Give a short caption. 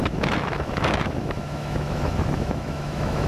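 Motorcycle engine running at road speed, its low hum shifting up and down in pitch as the speed changes, under heavy wind buffeting on the camera's microphone, with several stronger gusts.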